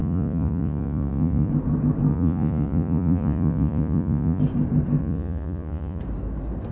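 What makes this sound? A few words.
vehicle engine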